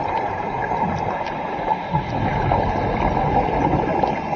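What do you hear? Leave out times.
Scuba diver's breathing through a regulator, recorded underwater.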